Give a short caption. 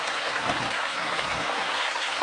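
Running water of a small mountain stream: a steady rush with scattered small splashes and trickles.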